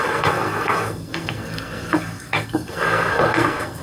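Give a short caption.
Spoons scraping and clicking against ceramic bowls as soupy curry rice is stirred and scooped, with stretches of wet eating sounds.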